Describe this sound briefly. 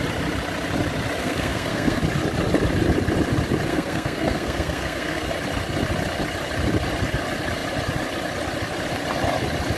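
Land Rover Discovery 2 engine running steadily at low revs as the 4x4 crawls slowly over wet rock in a stream bed.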